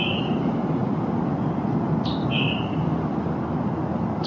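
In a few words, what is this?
bird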